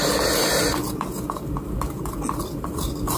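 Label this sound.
stick scraping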